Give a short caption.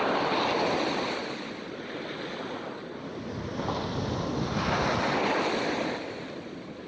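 Small sea waves breaking and washing up a sandy beach.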